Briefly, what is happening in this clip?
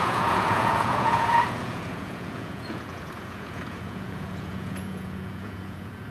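A pickup truck's engine running as the truck drives and turns across an asphalt lot.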